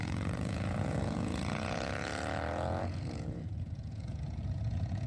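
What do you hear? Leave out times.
A procession of large touring motorcycles running together, a steady engine rumble as bikes pull away one after another.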